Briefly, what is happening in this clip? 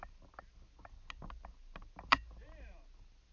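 Irregular light knocks and taps on a plastic fishing kayak.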